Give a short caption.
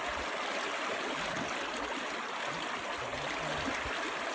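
Fast-flowing shallow river running over riffles, a steady even rush of water.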